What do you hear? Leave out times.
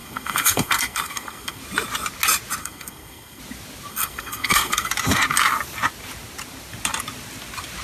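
Tin toy ray gun being handled: scattered light metallic clicks and rattles with brief rustling.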